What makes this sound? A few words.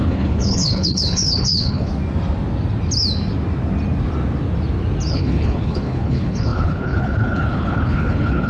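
white-eye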